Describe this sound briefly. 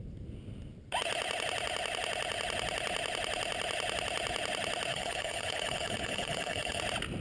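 Airsoft gun firing on full auto close to the microphone.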